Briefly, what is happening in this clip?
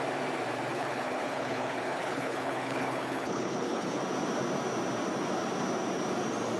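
T-38 Talon jet in flight, heard from inside the aircraft: a steady rush of engine and air noise.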